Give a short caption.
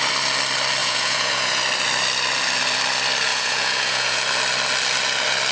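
Massey Ferguson tractor's diesel engine running hard and steadily under heavy load as it drags a weight-transfer pulling sled.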